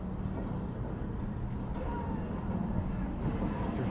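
Steady wind rush and tyre hum from riding a bicycle in a large group of cyclists.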